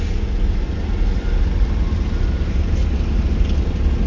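Diesel engine of a hydraulic excavator running at a steady speed, a constant low drone heard from the operator's cab.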